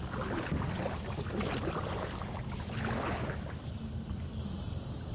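Kayak paddle splashing through the water in unhurried strokes, with water dripping and lapping at the hull and a light knock about half a second in.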